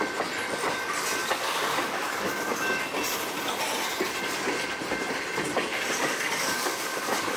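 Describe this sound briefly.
Freight train of loaded tank cars rolling slowly past close by: steel wheels clacking over rail joints with a steady rumble, and a thin, steady high whine running underneath.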